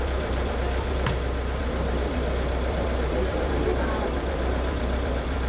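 Heavy engine idling steadily, with one sharp strike of a pickaxe into the street paving about a second in.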